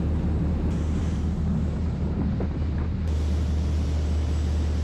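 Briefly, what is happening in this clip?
Fishing boat's engine running under way at speed, a steady low drone, with wind and water rushing past.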